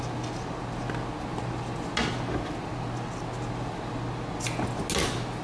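Handling noises on a silicone-matted workbench: a sharp click about two seconds in and a louder short knock about five seconds in, as small parts and a tape roll are handled. A steady low hum runs underneath.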